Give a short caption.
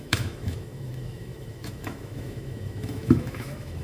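Hands handling a small plastic handheld vacuum cleaner: scattered sharp clicks and knocks over a low hum.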